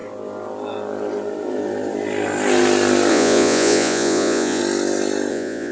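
A motor vehicle passing by: its engine grows louder to a peak about two and a half to three and a half seconds in, then fades away.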